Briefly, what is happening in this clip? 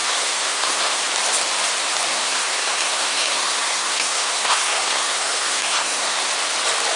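Light rain falling steadily: an even high hiss with many scattered sharp drop ticks.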